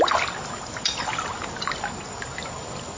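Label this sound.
water splashing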